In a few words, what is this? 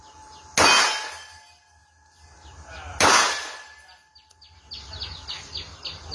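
pistol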